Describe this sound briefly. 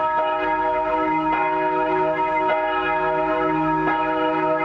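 A single swinging church bell.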